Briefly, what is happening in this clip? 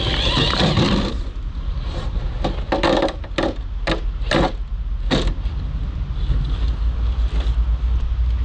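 Sharp knocks and clatters of a Traxxas TRX-4 RC rock crawler on the rocks as it climbs.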